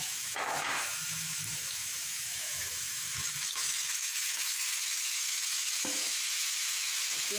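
Hot oil sizzling in a pan of frying onion, garlic and curry leaves as it is stirred, with a few light knocks; the sizzle grows louder about halfway through.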